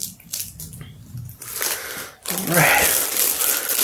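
Mostly quiet at first, then about two and a half seconds in, a packaged sandwich's plastic wrapping crinkles as it is handled, with a brief vocal sound as it starts.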